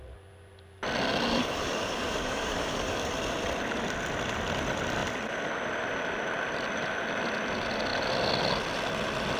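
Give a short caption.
End mill on a milling machine cutting into a metal block.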